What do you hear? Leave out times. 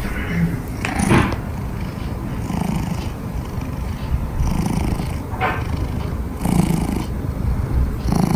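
Domestic cat purring up close.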